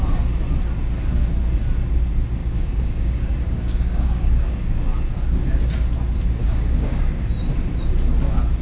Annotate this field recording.
Inside the train, Ordinary EMU, Sony PCM D50 + Soundman OKM II